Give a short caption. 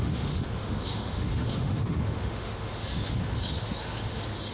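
Small birds chirping in a rapid, continuous chatter.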